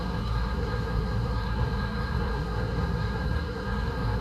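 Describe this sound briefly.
A steady hum of several fixed tones.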